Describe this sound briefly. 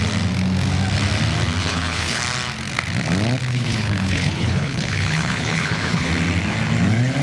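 Several four-cylinder demolition derby cars revving hard at once, their engine notes rising and falling over one another, with a few sharp crashes of cars ramming each other.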